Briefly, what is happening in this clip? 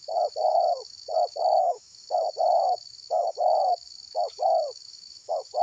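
Spotted doves cooing: a few coos.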